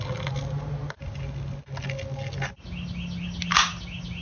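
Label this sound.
utility knife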